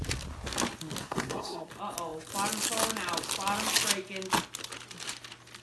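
Tissue paper crinkling and rustling as a gift is pulled out of its box, loudest around the middle, with people's voices among it.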